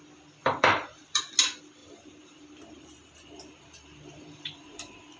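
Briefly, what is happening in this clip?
Metal spoon clinking and scraping against a metal rice-cooker pot while stirring coconut milk into greens.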